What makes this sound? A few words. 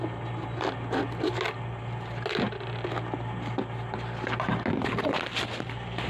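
coin bank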